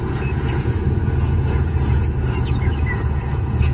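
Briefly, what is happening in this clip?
Crickets trilling steadily in a continuous high-pitched chorus over a low steady rumble, with a few faint short chirps.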